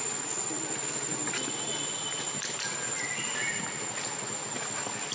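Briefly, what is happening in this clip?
Insects droning steadily with one high, unbroken tone.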